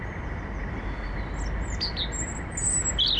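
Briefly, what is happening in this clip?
European robin singing.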